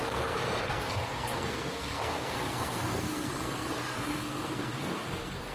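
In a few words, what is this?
model train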